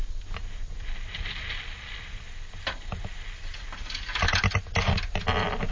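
Wind rumbling on the microphone, with scattered clicks and knocks that become a dense run from about four seconds in as gear is handled at a sailboat's bow.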